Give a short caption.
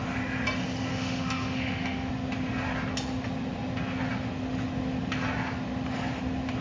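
A steady hum with one constant low tone, like a running appliance or fan.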